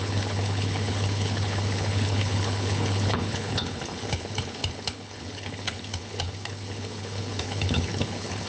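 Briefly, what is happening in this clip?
Sauce bubbling and crackling in a saucepan.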